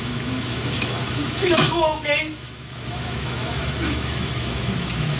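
Malagkit ube rolls sizzling steadily in shallow cooking oil in a frying pan as they are turned with tongs. A brief voice is heard about one and a half seconds in.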